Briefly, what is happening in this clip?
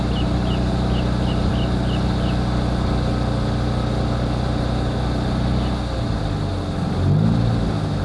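Toyota Vios's four-cylinder petrol engine idling steadily.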